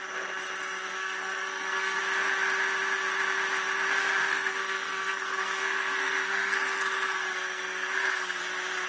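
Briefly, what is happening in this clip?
Electric motor and pusher propeller of a Multiplex EasyStar RC plane in flight, heard from a camera on the airframe: a steady whine over a hiss of rushing air.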